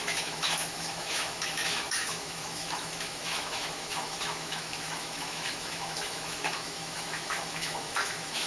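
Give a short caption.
A dog eating dry kibble from a ceramic bowl: irregular crunching and clinks of kibble against the bowl, over a faint steady low hum.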